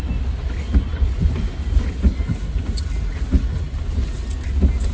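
Road noise inside a moving car's cabin: a steady low rumble, with small knocks and bumps now and then.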